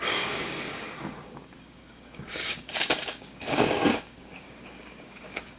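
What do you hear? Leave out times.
Slurping hot ramen noodles.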